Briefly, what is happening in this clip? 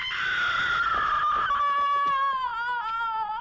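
A woman screaming in pain as she is beaten: three long, high screams.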